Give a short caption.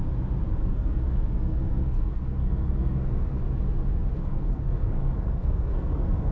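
Car driving at highway speed, heard from inside the cabin: a steady low rumble of engine and tyre noise.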